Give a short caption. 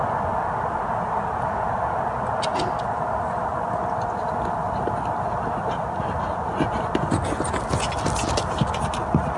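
Horse's hooves on soft arena footing.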